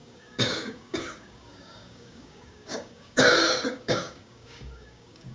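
A person coughing off-camera: two short coughs about half a second in, then a louder run of coughs between about two and a half and three and a half seconds in.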